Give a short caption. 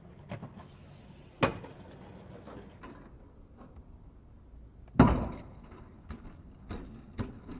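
Stunt scooter knocks and clacks on hard ground.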